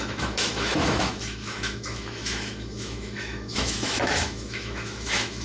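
Two short, effortful exhales about three seconds apart, in time with a standing torso twist while holding a hand weight.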